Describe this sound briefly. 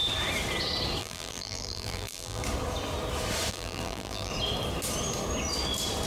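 Forest songbirds singing in many short, high chirps.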